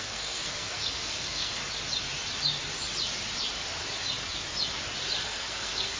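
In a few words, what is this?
chirping animal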